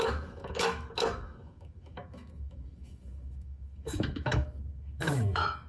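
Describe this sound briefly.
Hydraulic shop press being pumped to drive a crankshaft bearing sleeve into a Can-Am Gen 1 Rotax aluminium crankcase.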